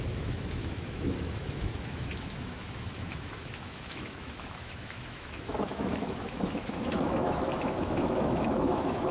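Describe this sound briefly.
Thunderstorm.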